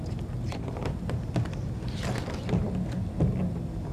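Round reed weavers and spokes rustling and clicking irregularly as they are woven over one, under two by hand, over a faint steady low hum.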